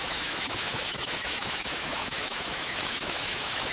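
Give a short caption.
Electric belt sander running steadily on a wooden slat: a loud, even hiss of the abrasive belt on the wood over a thin, high motor whine that wavers slightly in pitch.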